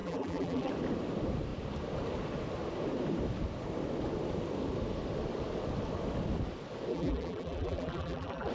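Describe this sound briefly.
River water pouring over a low-head dam and churning through the rapids below it: a steady, low rushing of whitewater.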